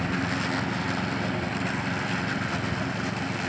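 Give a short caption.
Petrol walk-behind lawn mower engine running steadily while cutting grass, growing slowly fainter as it moves away.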